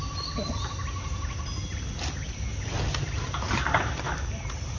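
Outdoor ambience: a steady rapid trill that stops about two seconds in, over a low rumble, then a few short clicks and rustles in the second half.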